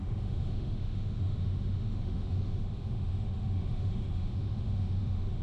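Steady rushing airflow and low drone inside a glider cockpit on aerotow behind a tow plane, with a faint continuous tone that wavers slightly in pitch.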